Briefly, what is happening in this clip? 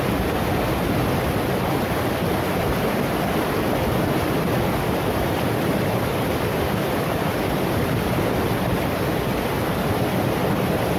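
Shallow stream flowing fast over rocks and boulders, a steady rush of water without a break.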